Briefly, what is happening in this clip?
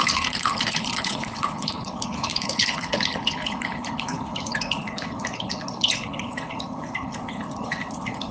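Red cabbage water dripping and trickling through a coffee filter in a steamer basket into a bowl.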